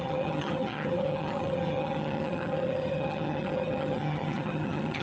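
JCB 3DX backhoe loader's diesel engine running under load with a steady whine while the bucket digs into an earth bank. Sharp knocks come about half a second in and again near the end.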